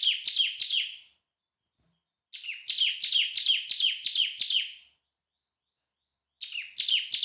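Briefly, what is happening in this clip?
Caged bar-winged prinia (ciblek) singing loudly.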